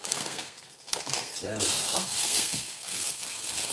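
Thin plastic grocery bags crinkling and rustling as items are handled in them, louder and fuller through the second half.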